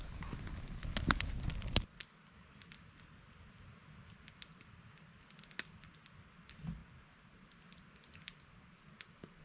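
Wood campfire crackling, with sharp pops and snaps scattered through. For about the first two seconds a louder low rumble lies under the crackling, then cuts off suddenly, leaving sparse pops over a quiet background.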